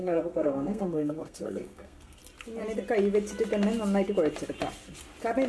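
A woman talking in three short stretches, with faint scraping and stirring of flour dough being mixed in a plastic bowl underneath.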